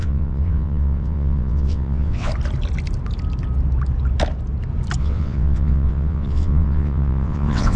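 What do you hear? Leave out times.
Shallow seawater sloshing and trickling around a hand working along a pylon.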